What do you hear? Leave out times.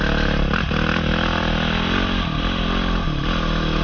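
Yamaha dirt bike's single-cylinder engine revving up and down as it is ridden over a rough, rocky trail, with clatter and knocks from the bike over the bumps.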